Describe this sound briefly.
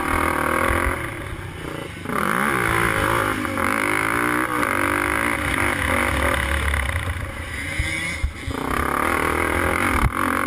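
Racing sport quad's engine running hard, its pitch rising and falling as the rider works the throttle and gears, heard from a helmet camera with wind rush over the microphone.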